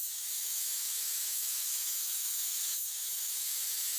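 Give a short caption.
Compressed-air paint spray gun hissing steadily as it sprays paint onto a boat hull.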